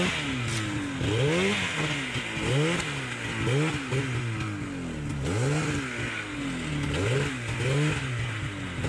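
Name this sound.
snowmobile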